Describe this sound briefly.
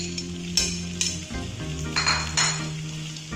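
Sagu noodles, bean sprouts and spring onions stir-frying in a wok: a spatula scrapes and clicks against the pan over a steady sizzle.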